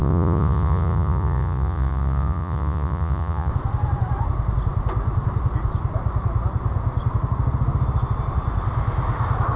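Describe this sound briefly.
Motorcycle engine running at low city speed, heard from the rider's seat.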